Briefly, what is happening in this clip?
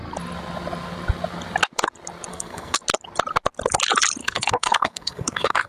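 A car tyre crushing small objects: a run of sharp cracks and snaps.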